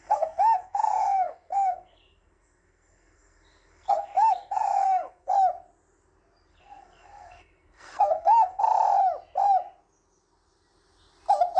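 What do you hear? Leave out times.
Spotted dove cooing.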